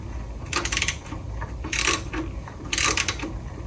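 Ratchet wrench clicking faintly in three short runs of quick clicks, about a second apart, as it works the oil drain plug on the oil pan.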